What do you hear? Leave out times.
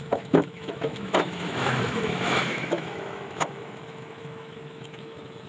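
Electric arc welding.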